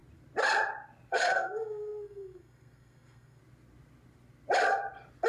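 English springer spaniel howling at being left alone, heard over a Skype video call. Two short howls come about half a second in, the second trailing off in a falling tone, and two more come near the end.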